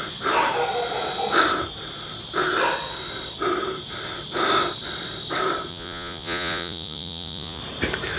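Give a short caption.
Night insects, crickets among them, buzzing steadily.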